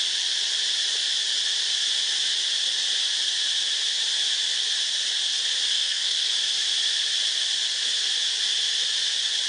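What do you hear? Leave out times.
A steady, fairly loud chorus of insects.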